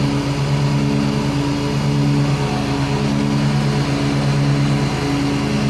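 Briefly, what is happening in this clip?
Ride-on lawn mower's engine running steadily, its low drone wavering slowly.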